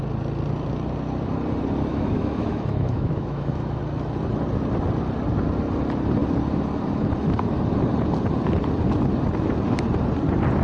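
Small motor scooter engine running steadily while riding along a road, with rushing wind noise that grows near the end.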